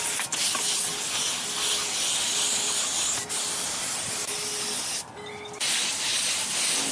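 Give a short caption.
Compressed air hissing from a hand-held air gun on a coiled air hose, in long blasts with a few brief breaks.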